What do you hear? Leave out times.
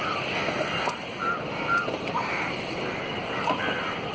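Steady outdoor hiss with some wind on the microphone, small birds chirping now and then, and a few light clicks from hands handling the plastic alarm controller box and its wiring.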